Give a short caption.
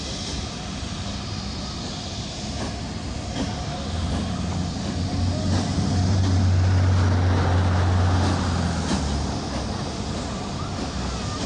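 Steam locomotive and its coaches running slowly into a station, a steady even noise.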